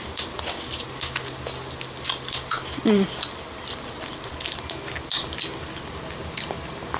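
Close-up chewing of Musang King durian flesh, with sharp mouth clicks scattered through and a brief voiced sound about two and a half seconds in.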